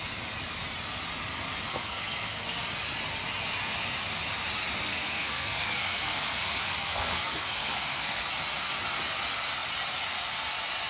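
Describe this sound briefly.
A 15-inch gauge miniature railway train running.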